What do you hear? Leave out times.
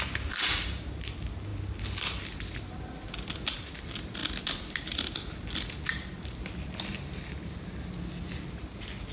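Clear slime full of plastic beads and glitter being squeezed and kneaded by hand in a glass dish, with sticky crackling and small sharp clicks. The sounds come in bursts.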